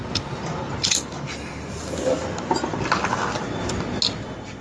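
Small metal clicks and scrapes of a steel tool and coil springs being worked into a Preet tractor's disc-brake actuator plate, with a few sharp clicks, the loudest about a second in and just after four seconds.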